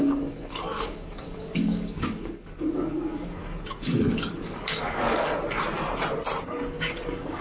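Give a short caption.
Close-up wet eating sounds, chewing, lip smacks and clicks, as a mouthful of curry and rice is eaten by hand. Behind them a bird chirps.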